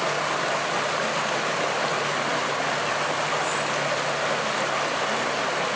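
Shallow river running fast over rocks, a steady rushing of water.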